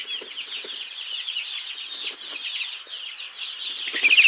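Small birds twittering: a dense stream of quick, high chirps overlapping one another, with a louder flurry near the end.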